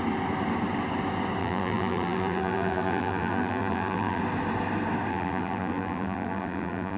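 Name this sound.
combine harvester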